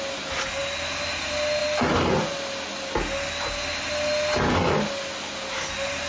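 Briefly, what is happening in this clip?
Canister vacuum cleaner running with a steady motor whine.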